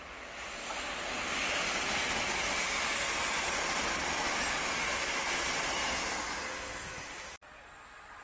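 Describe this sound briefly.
Two electric multiple-unit trains passing in turn: a London Northwestern class 350 Desiro runs by.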